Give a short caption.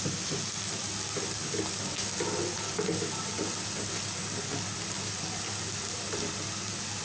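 Chopped green chilies and garlic frying in mustard oil in a non-stick pan: a steady, gentle sizzle, with a few faint scrapes and clicks of a spatula.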